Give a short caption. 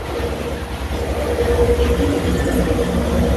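Motor cruiser running at speed: a steady engine drone with a constant tone in it, water rushing along the hull, and wind buffeting the microphone.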